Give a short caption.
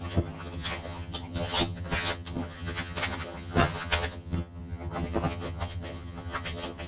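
Foil trading-card pack wrappers crinkling and cardboard card boxes being opened and handled: a run of irregular crackles and taps.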